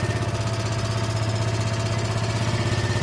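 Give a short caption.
Small engine running steadily at a low idle.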